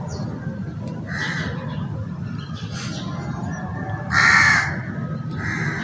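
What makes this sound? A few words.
crow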